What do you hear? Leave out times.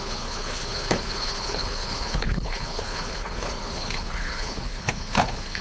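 A steady low rumble of background noise and microphone handling, with a few short clicks.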